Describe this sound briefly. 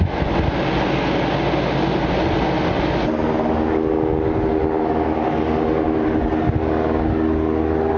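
Vehicle engines running steadily: red Kubota utility vehicles and a Ford F-250 pickup at idle and moving slowly.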